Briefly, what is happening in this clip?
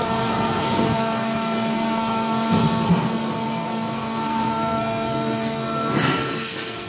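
Loud, steady hum and whine of running factory machinery, several held tones at once, with occasional sharp clanks and knocks.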